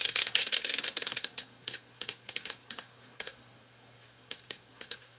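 A run of sharp mechanical clicks, starting suddenly, dense and rapid for about a second, then sparser and irregular.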